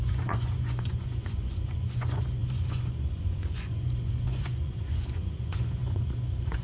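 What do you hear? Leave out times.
Pages of a paperback notebook being turned by hand: a string of short paper rustles and flicks.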